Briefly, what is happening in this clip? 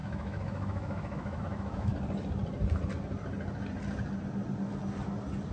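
A steady low mechanical hum, like a motor or engine running.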